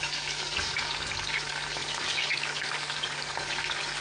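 Oil sizzling and crackling in a pot of sliced onions as pieces of boiled mutton are laid in with tongs, with scattered sharp pops and ticks over a steady hiss.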